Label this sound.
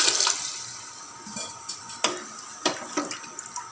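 pouring water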